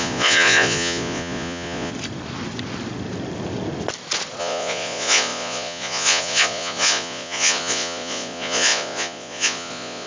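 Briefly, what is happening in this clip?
Pieces of split firewood landing in a wire basket.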